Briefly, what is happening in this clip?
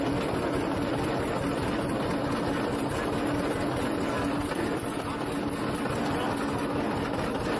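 Farm tractor engine running steadily with a constant low drone as the tractor drives across a field.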